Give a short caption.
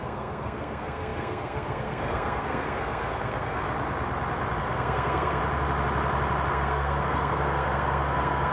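A motor vehicle's engine running steadily, growing louder.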